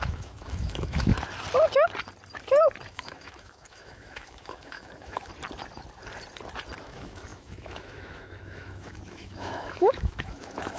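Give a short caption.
Footsteps of a person and several small dogs walking on a dirt trail, irregular steps and scuffs.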